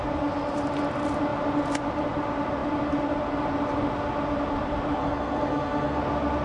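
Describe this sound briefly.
Stationary JNR Class EF64 electric locomotive humming steadily while it stands with its pantograph raised.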